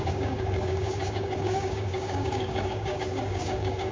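A steady electrical machine hum: a low drone with a higher steady tone over it, unchanging throughout.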